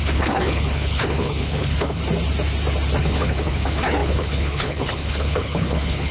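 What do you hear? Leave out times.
Automatic perfume bottle filling and capping machine running.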